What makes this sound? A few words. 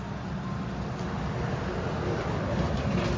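debris handling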